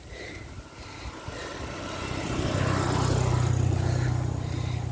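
A motor vehicle passes close by, its noise building to loudest about three and a half seconds in, with a steady low engine hum that lingers as it moves away.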